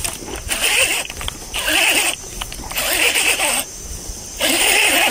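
Baitcasting reel being cranked in about five short bursts of quiet whirring, with brief pauses between them, as a lure is worked back in a stop-and-go retrieve.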